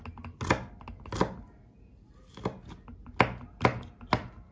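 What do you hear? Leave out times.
Kitchen knife chopping garlic on a white plastic cutting board.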